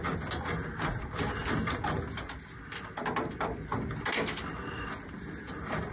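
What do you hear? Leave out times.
Scattered light clicks and taps as wires are handled and a screwdriver works the screws on a furnace control board's low-voltage thermostat terminal strip.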